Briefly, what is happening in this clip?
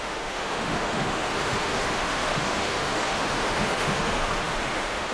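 Ocean waves breaking gently on a shore.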